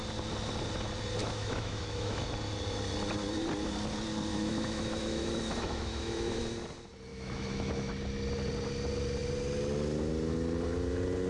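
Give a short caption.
Triumph Tiger 800's three-cylinder engine running under way on a dirt road, with wind and road noise.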